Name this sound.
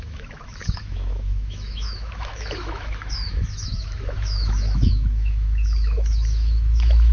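rumble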